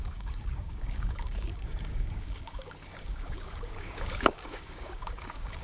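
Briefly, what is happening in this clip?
Wind rumbling on the microphone over water sloshing at a rocky shore.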